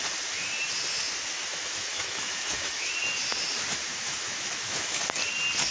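Forest ambience: a steady hiss with a short high chirp that repeats every two to three seconds, and a few sharp clicks.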